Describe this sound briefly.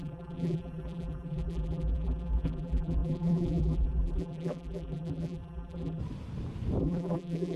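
Heavy wind gusting and buffeting the microphone: an uneven low rush that swells and eases.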